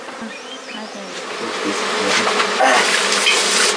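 Swarm of honeybees buzzing as they cluster on a wall after being smoked out of their hive: a steady hum that grows louder. A couple of brief rustling noises come near the end.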